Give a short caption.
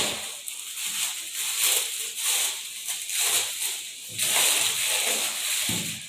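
Shiny red gift-wrapping paper crinkling and tearing as a present is unwrapped by hand.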